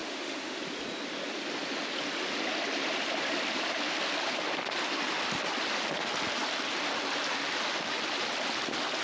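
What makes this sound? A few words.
stream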